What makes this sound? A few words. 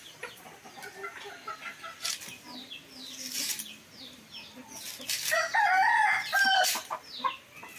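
chicken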